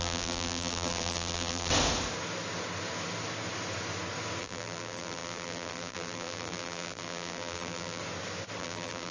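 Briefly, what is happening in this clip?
Air spray gun spraying paint.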